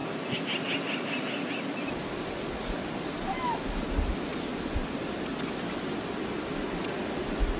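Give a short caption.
Steady outdoor rush of wind and water, with a few faint bird chirps and a short gliding call, light wind buffets on the microphone, and several sharp ticks.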